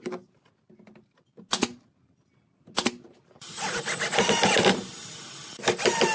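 Cordless drill driving wood screws into a pine armrest, a motor whine with rapid clicking, in two runs: about a second and a half long a little past halfway, then a shorter one near the end. A few light clicks come before.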